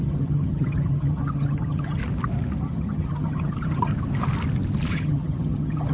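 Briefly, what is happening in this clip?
Canoe paddle dipping and pulling through calm lake water.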